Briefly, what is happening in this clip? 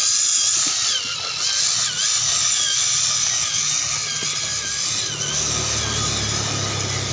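Whine of an RC crawler's small electric motor and gearbox, its pitch wavering up and down as the throttle changes.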